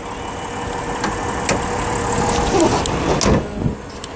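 Hood of a Mitsubishi Pajero being closed: a couple of light clicks and knocks as it is handled, then it slams shut with one heavy thump about three and a half seconds in.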